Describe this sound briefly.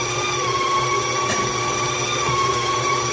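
KitchenAid stand mixer running steadily as its dough hook kneads bread dough in the steel bowl, the motor and gearing giving a constant whine that wavers slightly.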